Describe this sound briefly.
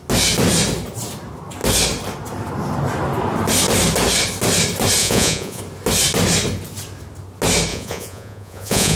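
Boxing gloves punching a heavy bag.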